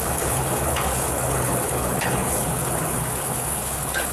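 Chicken wings sizzling on hot grill grates over a low steady hum, with a few sharp ticks and clicks as the wings are turned with metal tongs.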